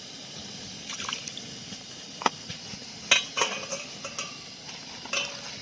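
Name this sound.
pan lid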